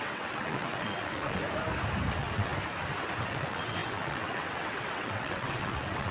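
Heavy rain falling steadily, with a low rumble about one and a half to two and a half seconds in.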